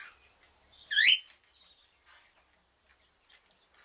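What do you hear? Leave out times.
Zebra finches giving short chirping calls at scattered intervals.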